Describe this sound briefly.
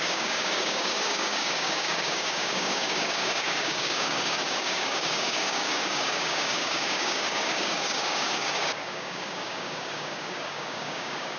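Water pouring in through the roof of a canal tunnel and splashing into the canal below.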